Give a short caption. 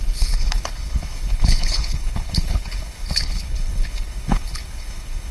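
Footsteps in boots crunching and snapping through dry leaf litter, twigs and mud.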